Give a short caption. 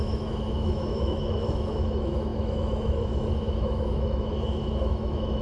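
BART C1 rapid-transit car running at speed, heard from inside the car: a steady rumble of wheels on rail with a constant hum.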